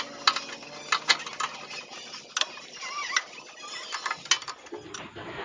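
Irregular sharp metallic clicks and clinks of an adjustable wrench working bolts on a motorcycle frame as they are loosened.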